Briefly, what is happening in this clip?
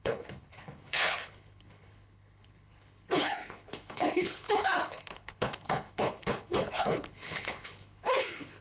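Clatter and knocks of bowls and kitchenware being handled on a kitchen counter, in short scattered bursts, among a woman's talk.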